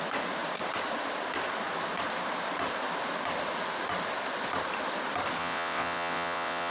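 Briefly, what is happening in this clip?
Insects trilling in one steady high-pitched tone over faint outdoor noise.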